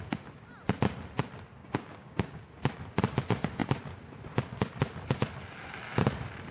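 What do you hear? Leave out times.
Fireworks display.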